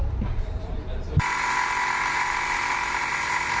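Electric power tool motor running at one steady pitch with a buzzing tone. It starts abruptly with a click about one and a half seconds in and cuts off just before the end.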